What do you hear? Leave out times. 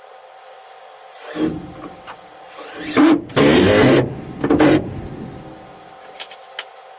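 A tool working the camper's wooden wall framing, with a harsh noise of wood being worked.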